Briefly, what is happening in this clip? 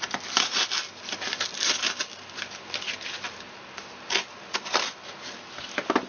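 A parcel being cut and torn open by hand: a knife slitting packing tape, the tape and plastic wrapping pulled off, and bubble wrap crinkling, in irregular bursts with sharp clicks and knocks.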